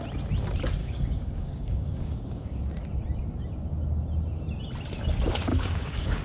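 Steady low rumble of wind and water around a fishing kayak under way, with a few sharp knocks about half a second in and again near the end, and faint bird chirps in the middle.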